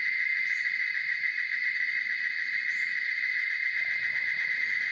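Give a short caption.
Loud, steady drone of an insect chorus, one unbroken high buzz with no pauses.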